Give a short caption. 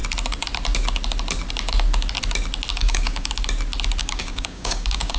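Typing on a mechanical keyboard 3D-printed throughout, including its case, plate, switches, stabilizers and keycaps: fast, continuous key clacking.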